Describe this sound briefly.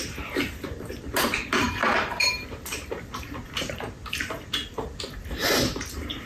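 Spoons and chopsticks clinking and scraping against bowls while eating: a scattering of short, light taps, some ringing briefly.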